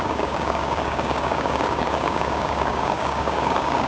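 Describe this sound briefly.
Heavy rain falling steadily.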